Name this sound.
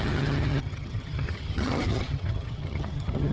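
wind noise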